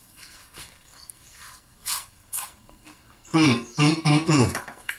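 Bites into a crispy double-fried potato waffle fry: two short crunches about two seconds in. Then, loudest, a man's wordless voice in a few short rising-and-falling sounds as he chews.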